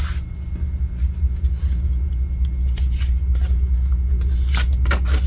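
Paper and cardstock tags rustling and brushing against each other as they are handled and turned over, with short rustles near the start, about two and a half seconds in, and again near the end, over a steady low hum.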